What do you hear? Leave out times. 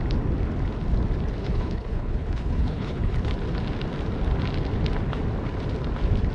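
Wind buffeting a helmet-mounted action-camera microphone along with tyre rumble from a bicycle riding a path, peppered with small clicks and rattles.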